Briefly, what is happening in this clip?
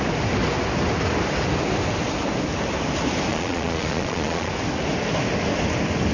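Steady wash of sea surf against the rocky shore, mixed with wind buffeting the microphone.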